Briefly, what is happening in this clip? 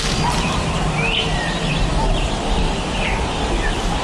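Wild birds chirping, with short rising and falling calls scattered throughout.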